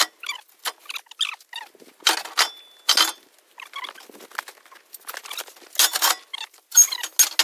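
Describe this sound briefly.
Cut pieces of thick scrap steel clanking as they are thrown into a trailer: irregular sharp metallic knocks and clatters, in clusters with short gaps between them.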